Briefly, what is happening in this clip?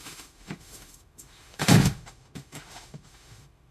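Cardboard of a large e-bike shipping box being pulled open and folded back.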